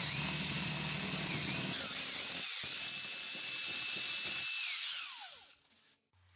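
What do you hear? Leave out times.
Cordless drill enlarging the mounting holes in a car speaker's frame.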